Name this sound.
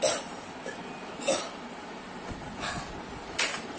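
cough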